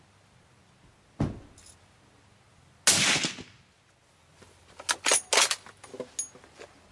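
A dull thump about a second in, then a sharp report from a .30-calibre bolt-action rifle fired through a Templar Tactical suppressor about two and a half seconds in; it dies away over about half a second. About two seconds later comes a quick run of sharp metallic clicks as the rifle's bolt is worked.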